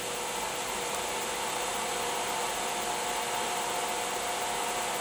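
3D printer's extruder stepper motor feeding filament at a slow, steady rate for a commanded 52 mm extrusion, a faint steady whine over the even rush of the hotend cooling fan.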